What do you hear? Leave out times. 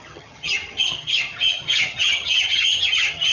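A bird calling close by.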